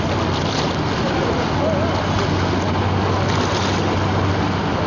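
Small passenger motor launch passing under way: a steady low engine drone over waves lapping, with wind on the microphone.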